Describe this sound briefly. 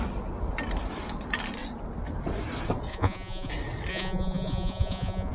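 Aerosol spray paint can hissing in repeated bursts of varying length as lines are painted, with short breaks between strokes, over a steady low rumble.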